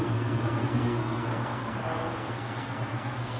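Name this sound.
engine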